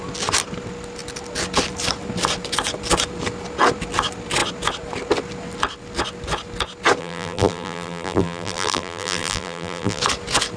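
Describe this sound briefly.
A small kitchen knife chopping apple into cubes on a wooden cutting board: irregular runs of sharp taps and knocks as the blade cuts through and hits the board, over a faint steady hum.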